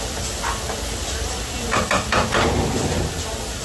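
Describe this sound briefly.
Sausage and onions frying in a pan with a faint sizzle.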